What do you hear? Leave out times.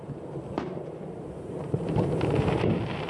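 Aerial fireworks shells bursting.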